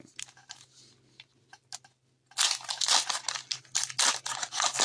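A 1990 Topps baseball card wax pack handled with a few faint ticks, then torn open about two and a half seconds in: a run of crinkling and ripping from the waxed paper wrapper.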